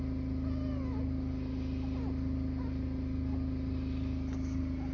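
A steady low hum runs throughout. Over it, newborn American Bully puppies give a few faint squeaks while nursing: one about a second in and a couple more between two and three seconds in.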